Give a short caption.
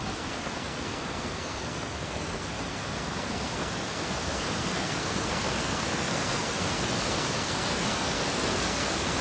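The Great Falls of the Passaic River rushing into its rock gorge as a steady, even wash of water noise.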